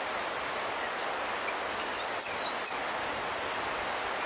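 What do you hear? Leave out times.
Small birds chirping and trilling in woodland over a steady background hiss.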